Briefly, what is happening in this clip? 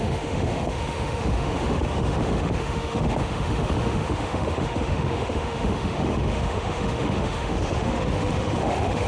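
Wind rushing over the microphone of a moving bicycle, with a motor vehicle passing on the adjoining road.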